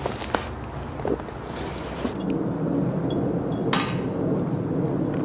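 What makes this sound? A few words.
insects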